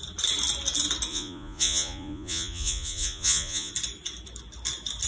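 Irregular light metallic clicks and rattles from the threaded T-handle screw of a scissor-arm boom stand's desk clamp being turned by hand.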